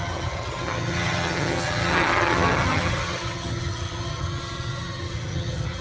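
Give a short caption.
Radio-controlled SAB Goblin helicopter with a three-blade main rotor flying overhead, its rotor and motor tone rising and falling in pitch as it manoeuvres.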